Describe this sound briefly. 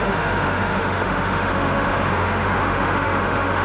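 Kubota MX5400 tractor's diesel engine running steadily, its note shifting to a different speed a few times.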